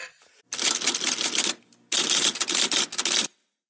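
Typewriter keys clacking in two rapid runs of about a second each, with a short break between them, then cut off into silence.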